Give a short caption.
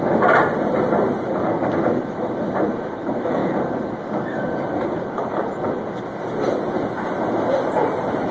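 Candlepin bowling balls and pins in a busy alley: a few hard knocks.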